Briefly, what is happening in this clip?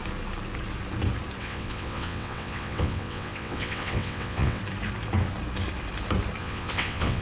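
Cornflour-coated chicken pieces sizzling and crackling steadily in hot oil in a frying pan over a high flame.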